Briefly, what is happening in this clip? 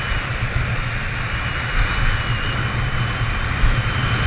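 Skis running down a groomed slope: a steady hiss and scrape of the skis on hard snow, with wind rumbling on the microphone.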